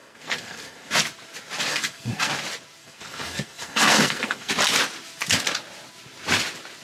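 Footsteps crunching and scuffing over brick rubble and debris in a narrow brick tunnel, as short, irregular crunches about once a second.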